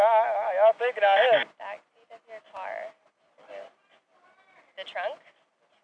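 A man laughing, his voice wavering rapidly up and down in pitch for about the first second and a half. After that come a few short, quieter bursts of voice.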